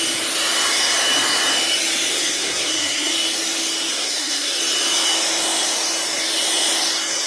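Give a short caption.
Handheld blower running steadily, a motor whine over a rush of air, blowing sawdust out of a sliding table saw.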